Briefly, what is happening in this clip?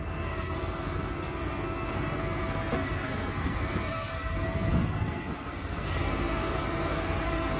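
A Ford F650 utility truck's engine running steadily.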